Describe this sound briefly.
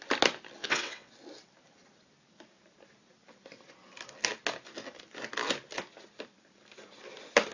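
Hands handling toys and crinkly packaging: irregular crinkling, rustling and small clicks, coming in short clusters with brief pauses between them.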